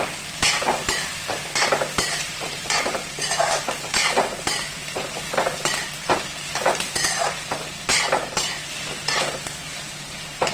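Sliced onions and carrots sizzling in ghee in a metal kadhai, with a metal utensil scraping and knocking against the pan as they are stirred, about twice a second, easing off near the end.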